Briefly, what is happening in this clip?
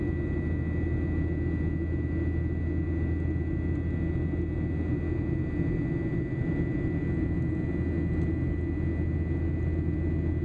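Steady drone of a Boeing 737-800/900 airliner in flight, heard inside the passenger cabin. The low noise of airflow and its CFM56-7B turbofan engines carries a faint, steady high whine.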